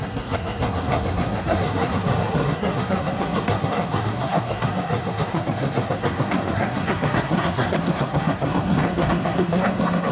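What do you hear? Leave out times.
Steam locomotive hauling a train of passenger coaches past at speed.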